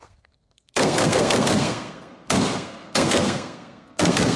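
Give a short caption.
Unsuppressed 7.62x39 CZ Bren 2 rifle firing.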